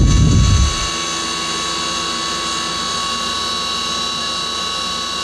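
CNC mill spindle driving a 3/16-inch four-flute end mill through 4140 steel at 5000 RPM under flood coolant: a steady machining whine made of several fixed high tones. A short low burst of sound comes about a quarter second in.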